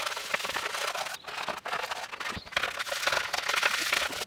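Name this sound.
cloth rubbing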